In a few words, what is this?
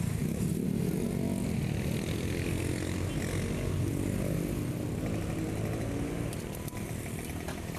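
road traffic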